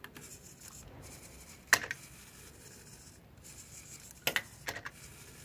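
Hard plastic parts clicking and scraping on a desktop: light scraping stretches, one sharp click about one and a half seconds in, and two more clicks around four seconds in.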